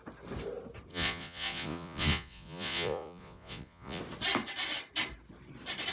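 Bedding and pillows rustling as they are pulled about and moved, in irregular bursts of fabric noise.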